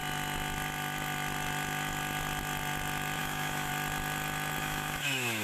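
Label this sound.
brush cutter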